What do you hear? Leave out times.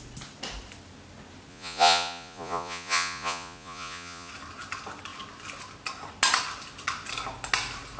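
Metal spoon stirring thick pizza sauce in a white ceramic bowl, clinking and scraping against the bowl in quick, uneven strokes.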